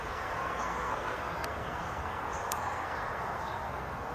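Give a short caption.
Vehicle noise.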